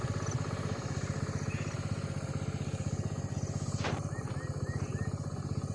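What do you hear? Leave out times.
Motorcycle engine running while riding along a road, with wind buffeting the microphone.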